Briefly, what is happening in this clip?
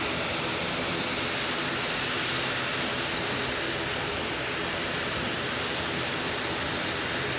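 Twin-turboprop ATR airliner taxiing: a steady, loud propeller drone with a thin high turbine whine over it.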